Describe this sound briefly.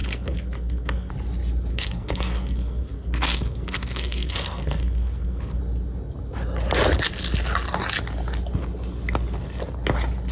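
Eating sounds: crisp crunching and chewing of a rice bowl topped with nori, coming on and off, with a wooden spoon scraping and knocking in a plastic bowl.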